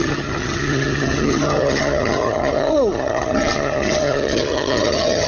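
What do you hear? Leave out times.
Yamaha 250 two-stroke dirt bike engine under riding throttle, its pitch rising and falling as the throttle is worked on the trail.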